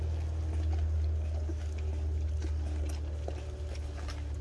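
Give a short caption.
Golden retriever mother licking her two-week-old nursing puppies.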